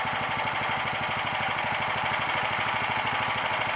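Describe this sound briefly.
Small gasoline engine of a homemade bandsaw mill running steadily at an even pitch.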